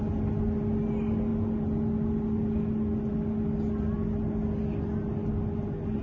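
Scania K230UB Euro V bus heard from inside the saloon while under way: a steady low running drone with a constant, unchanging hum from its uncommonly loud radiator. The lower hum tone drops away near the end.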